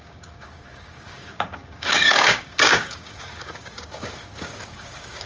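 Cordless driver running in two short bursts, about half a second and then a quick blip, a little past halfway, sinking short SD structural screws through a steel bracket into wood; a click comes just before.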